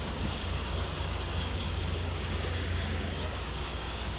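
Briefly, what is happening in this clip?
A truck engine idling with a steady low rumble, with a few sharp knocks of cardboard boxes being handled.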